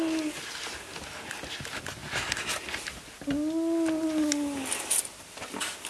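Kitten meowing three times, each call about a second long at a steady, slightly arching pitch, a few seconds apart.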